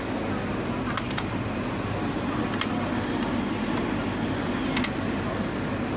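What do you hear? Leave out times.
SP2518 UV flatbed printer running a print job: a steady mechanical hum from the moving print carriage and its fans.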